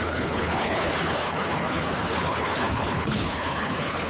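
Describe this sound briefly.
Live ice hockey play: skates scraping the ice over a steady rink hum.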